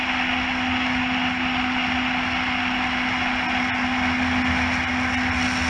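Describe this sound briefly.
Pressure washer running with a snow foam lance spraying: a steady motor hum under a loud spray hiss.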